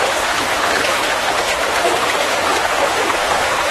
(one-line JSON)
{"title": "中路坑溪, 桃米里 Puli Township - Brook", "date": "2016-04-21 10:39:00", "description": "stream sound, Brook\nZoom H6 XY", "latitude": "23.94", "longitude": "120.92", "altitude": "490", "timezone": "Asia/Taipei"}